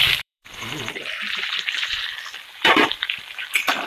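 Duck curry with pumpkin and potatoes sizzling faintly in a metal kadai. A sharp knock sounds about three seconds in and a lighter one just before the end.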